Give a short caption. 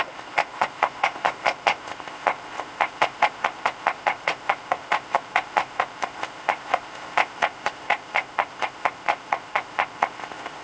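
A knife chopping plant material on a cutting board in a steady rhythm of sharp strikes.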